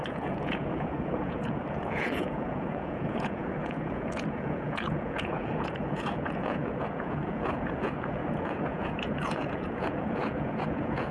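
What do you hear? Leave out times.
Close-miked eating sounds: fingers mixing and scooping rice and curry on a stainless steel plate, and chewing, as many small wet clicks and scrapes over a steady hiss.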